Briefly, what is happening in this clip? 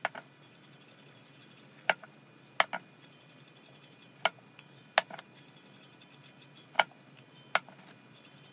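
A chip paint brush working alcohol ink over a stainless steel tumbler.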